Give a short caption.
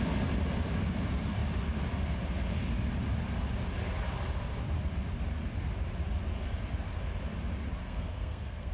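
Airbus A320-232's twin IAE V2500 turbofans spooling up for takeoff: a whine that climbs steadily in pitch.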